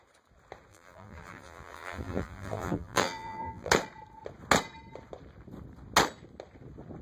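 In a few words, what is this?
shotgun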